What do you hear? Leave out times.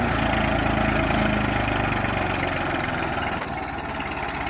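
Massey Ferguson tractor's diesel engine running steadily while the tractor is stuck in soft sandy ground.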